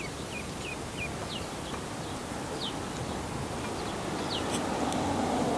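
Black Swedish ducklings peeping: short, high, downward-sliding peeps, several in quick succession at first, then a few spaced ones. A low rushing noise swells under them near the end.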